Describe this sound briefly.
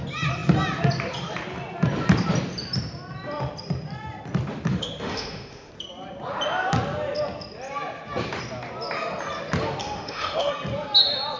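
A basketball being dribbled and bounced on a wooden sports-hall floor during play, in a series of sharp thuds, with players' shouts and calls. The sound echoes in a large hall.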